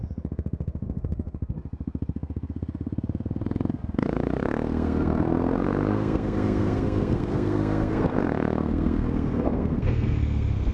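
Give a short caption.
Dual-sport motorcycle engine running under way.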